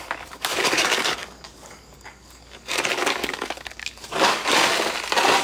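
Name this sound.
handling noise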